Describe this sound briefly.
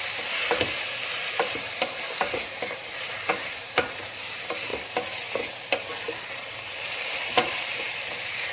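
Chicken pieces sautéing in hot oil with a steady sizzle, stirred with a wooden spatula that knocks and scrapes irregularly against the pot.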